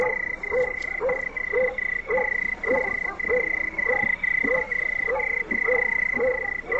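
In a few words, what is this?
frog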